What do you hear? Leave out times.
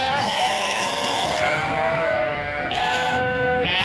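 A flock of sheep bleating, many overlapping calls almost without pause.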